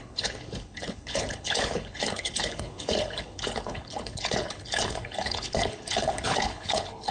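Cold milk poured from a screw-cap carton into a partly filled glass jug, glugging and splashing in a quick, irregular run of short gurgles.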